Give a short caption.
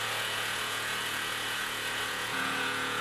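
Cordless DeWalt reciprocating saw running steadily as its blade cuts through the rusted, frozen door latch of a steel truck door.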